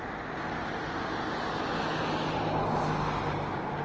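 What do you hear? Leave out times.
Electric-locomotive-hauled passenger train approaching, its running noise growing steadily louder.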